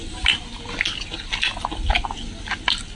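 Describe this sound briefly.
A man chewing a mouthful of rice and curry close to the microphone.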